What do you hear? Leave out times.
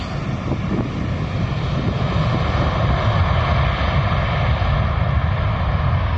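Boeing 747 jet engines: a whine whose pitch slides down as the jumbo passes.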